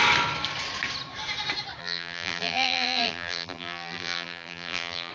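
Goats bleating, with one clear bleat of about half a second near the middle and a fainter call a little later. A sudden loud sound about a third of half a second in is the loudest thing.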